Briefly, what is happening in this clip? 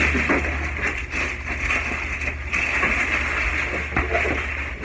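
Packing materials being handled during unboxing: plastic and foam rustling with scattered knocks and taps.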